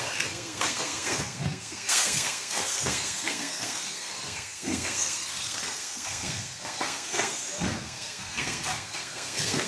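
Radio-controlled 2WD short course trucks racing on an indoor carpet track: motors whining and rising and falling in pitch, with repeated knocks as the trucks land jumps and hit the track.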